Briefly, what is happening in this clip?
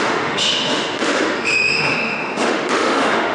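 Squash ball being played: a series of irregular sharp thuds as the ball strikes rackets and court walls, echoing around the squash court.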